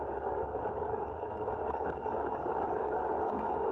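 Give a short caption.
Side-by-side UTV engine running steadily at trail speed, mixed with tyre and chassis noise from driving on a dirt and gravel road.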